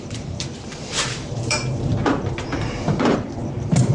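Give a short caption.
Lawn mower's plastic grass catcher being handled and fitted onto the back of the mower.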